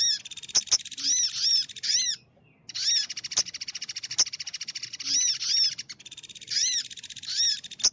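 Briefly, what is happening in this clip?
Bird-lure recording of pelatuk beras and sogon calls.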